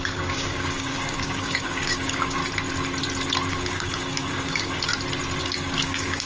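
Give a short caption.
Pakoras deep-frying in hot oil in a pan: a steady sizzle with many small crackles and pops.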